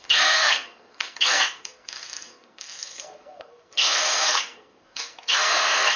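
Power drill set to its low speed, triggered in about seven short bursts. Each burst spins up with a rising whine and then runs steadily for a fraction of a second to about a second before stopping.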